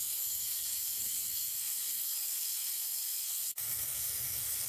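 Compressed nitrogen hissing steadily from a cylinder through a hose into an AC refrigerant line set, blowing the RX-11 flush out of the old lines. The hiss breaks off for a split second about three and a half seconds in, then resumes with a faint low hum under it.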